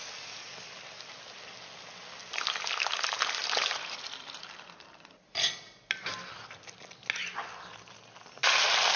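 Cooking sounds in quick succession: a thick gravy sizzling and crackling in a pan as it is stirred, sharp clinks and a crack, then a loud steady rush lasting about a second and a half near the end.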